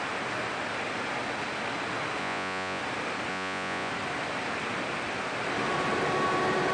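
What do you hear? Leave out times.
Newspaper printing-plant machinery running: a steady, even rush of noise from the conveyors and presses.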